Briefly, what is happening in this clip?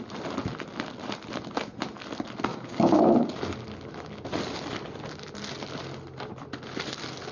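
Plastic mailer bag and a clear plastic bag crinkling and rustling as they are handled, cut open with scissors and pulled apart. Several louder rustles stand out among the steady crinkling.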